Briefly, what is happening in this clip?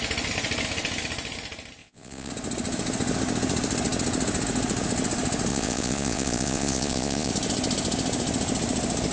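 An engine running steadily with a fast, even pulse.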